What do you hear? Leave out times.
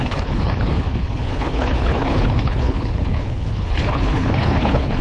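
Mountain bike descending a rough trail at speed: steady wind rush on the action camera's microphone over tyre noise and the bike's rattle, with frequent knocks from bumps and a low steady hum underneath.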